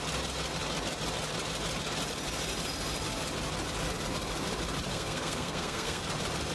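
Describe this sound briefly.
Diesel switcher locomotive engine running steadily: a constant low drone that holds the same pitch throughout, the sound of the HO scale number 5 switcher pulling freight cars.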